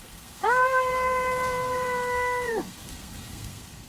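Steady rain sound. About half a second in, a loud, long, high-pitched "Ahhh" cry sets in. It is held at one pitch for about two seconds, then slides down and stops, while the rain carries on.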